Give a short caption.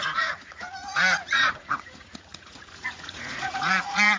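A flock of domestic African geese honking over and over, many calls overlapping almost without pause.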